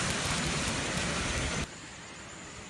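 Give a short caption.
Steady roar of jet airliner turbines running.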